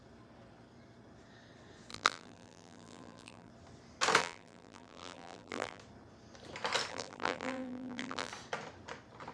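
Small hard makeup items being handled and rummaged through: a single sharp click a little over one and a half seconds in, then from about halfway a run of irregular clicks, taps and rattles.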